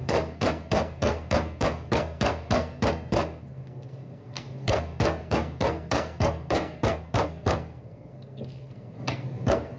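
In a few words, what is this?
meat mallet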